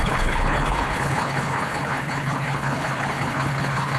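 Truck engine idling: a steady low hum with a busy rattle over it, the engine sound laid over toy dump truck footage.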